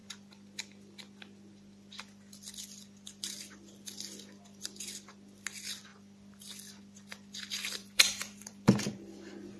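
Paper masking tape being peeled off its roll in short rasping rips and wound around a thin plastic tube. The sharpest rips come about eight and eight and a half seconds in.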